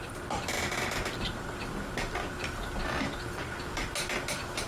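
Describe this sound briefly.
Fasco Vanity Fair ceiling fan running on medium with a steady hum and a light, regular ticking.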